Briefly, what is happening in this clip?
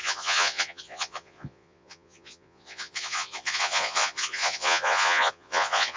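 Foil wrapper of a baseball card pack crinkling and tearing in bursts as it is opened.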